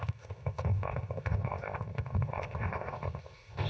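Footsteps crunching and rustling through dry leaf litter in patches as the wearer of the camera moves, over a low rumble of wind and movement on the camera's microphone, with scattered sharp clicks.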